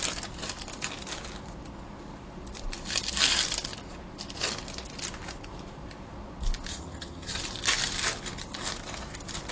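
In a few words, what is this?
card pack wrapper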